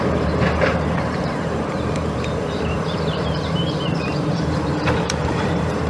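Distant Scania coach engine running as it comes down the street, a steady low drone. Small birds chirp briefly in the middle, and there is a single sharp click about five seconds in.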